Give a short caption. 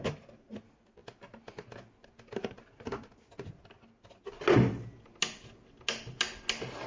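Hands working at a bench: scattered light clicks, taps and knocks of small parts and wood.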